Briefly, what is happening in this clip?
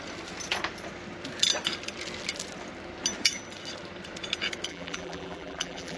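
Boat engine running steadily at low revs.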